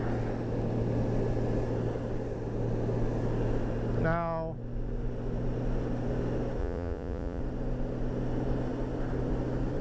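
Honda GL1800 Goldwing's flat-six engine cruising at a steady speed: a constant low hum under steady wind noise on the microphone.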